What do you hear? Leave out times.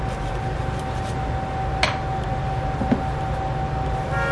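Waffle-shop kitchen machinery.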